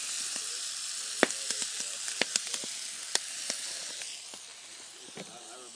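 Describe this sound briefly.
Bacon sizzling and popping in a cast iron skillet over a campfire, a steady frying hiss dotted with small grease pops.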